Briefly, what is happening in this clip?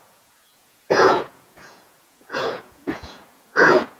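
A woman breathing hard while climbing a steep trail.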